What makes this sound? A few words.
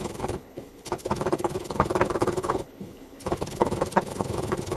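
hands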